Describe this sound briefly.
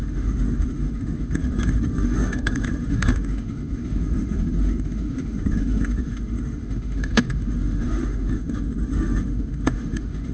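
Mountain bike riding a snowy forest trail, heard through the onboard camera as a steady low rumble of wind on the microphone and tyres on the track, with occasional sharp knocks as the bike jolts over bumps.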